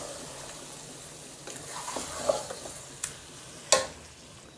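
Marinated chicken pieces sizzling in hot oil in a nonstick kadai while a spatula stirs and scrapes them through the onion and ginger-garlic masala. A sharp clack of the spatula against the pan just before four seconds in is the loudest sound.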